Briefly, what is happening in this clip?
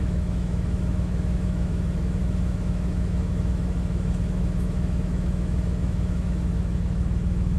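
Jeep Wrangler's engine running steadily as it crawls along an off-road trail, with a few faint squeaks and clicks.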